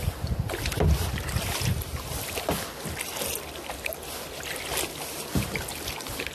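A kayak being paddled: paddle strokes through the water, with three sharp knocks, the loudest about half a second in.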